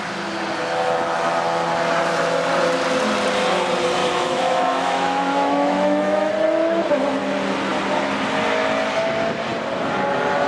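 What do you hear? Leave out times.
Racing car engines passing on the circuit, their pitch wavering up and down as they go by.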